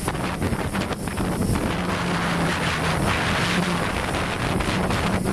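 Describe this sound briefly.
Motors and propellers of a Xugong V2 multirotor drone humming steadily, wavering slightly in pitch, heard from its onboard camera during a slow, low hover.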